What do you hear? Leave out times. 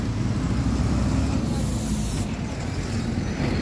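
Diesel engine of a city bus pulling away from a stop and accelerating.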